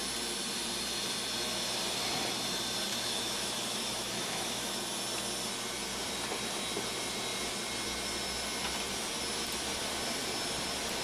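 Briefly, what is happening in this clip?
A steady rushing hum of background machinery.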